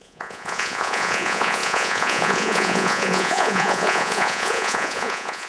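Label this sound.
applause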